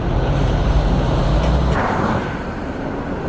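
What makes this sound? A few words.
traffic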